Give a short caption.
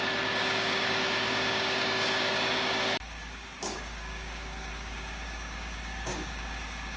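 Diesel engine of a crane lorry running steadily with several droning tones while the lorry-mounted crane works.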